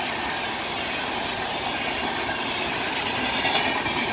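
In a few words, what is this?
train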